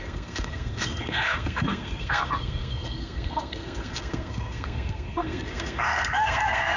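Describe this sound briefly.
Chickens clucking softly.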